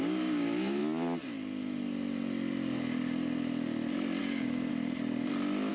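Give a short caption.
Yamaha 450 four-stroke single-cylinder dirt bike engine running at a steady trail-riding throttle, heard on board.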